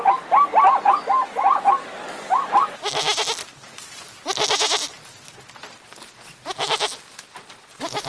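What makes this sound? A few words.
goat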